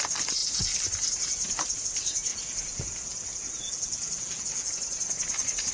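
Cricket trilling steadily in a high, fast-pulsing drone, with a few soft knocks and rustles.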